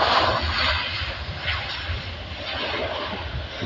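Jet engines of a Boeing 737 airliner rolling out on the runway just after landing: a loud, steady rush that is strongest at the start and gradually fades as the aircraft slows and moves away.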